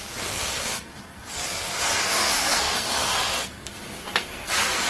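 Hand-filing strokes along the edge of a wet toughened glass pane: three long, hissing rasps with short pauses between them, and a small tick near the end.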